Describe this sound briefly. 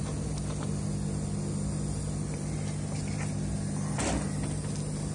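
Steady low hum of a small electric motor on the workbench.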